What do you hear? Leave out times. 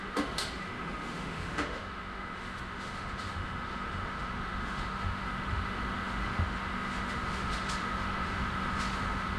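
Baumkuchen oven running with a steady mechanical hum. Over it come a few clicks and knocks from a scraper working the batter tray.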